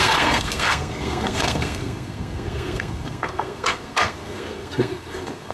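Small clicks and scrapes of a screwdriver working the screws out of a Ford Mondeo Mk3's undertray, with two sharp clicks about four seconds in.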